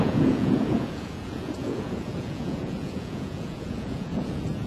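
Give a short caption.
Thunder from a nearby lightning strike.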